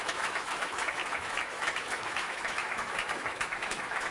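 Audience applauding: many people clapping together steadily.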